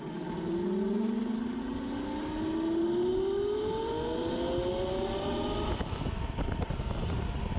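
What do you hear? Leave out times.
A 6000 W 72 V electric motor on a mini bike whining and rising in pitch under full-throttle acceleration.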